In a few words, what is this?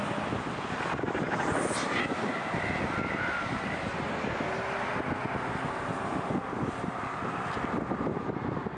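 race car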